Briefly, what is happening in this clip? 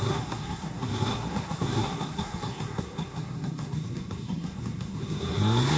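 Honda Motocompo's small two-stroke engine running just after being kickstarted, idling unevenly.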